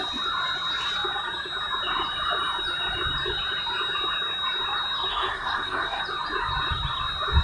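Steady, dense chorus of wild animal calls from the swamp, with a thin, high, steady tone running through it. A few low bumps come near the end.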